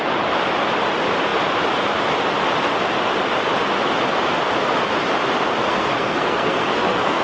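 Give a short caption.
Whitewater of the South Fork Snoqualmie River rushing over and between boulders below the falls, a steady, unbroken rush of water.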